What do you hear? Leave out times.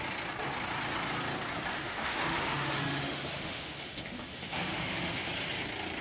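Drum wood chipper running and chipping scrap wood slabs: a loud, steady machine noise over a low hum.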